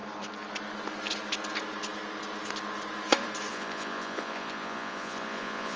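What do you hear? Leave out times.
Tennis ball struck by racket during a baseline rally: a handful of sharp pops, four of them loud and spread through, with fainter hits and bounces between, over a steady low hum.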